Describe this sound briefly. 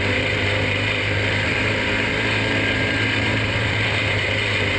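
A caged junior champ kart's small engine running hard at racing speed, recorded on board the kart. The engine is heard close with wind noise, steady overall, its pitch easing and picking up a little through the turns.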